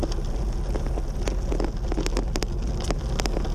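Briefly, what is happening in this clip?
Wind buffeting the microphone of a moving bicycle, over the steady crunch of tyres on a crushed-limestone trail, with many small rattling clicks.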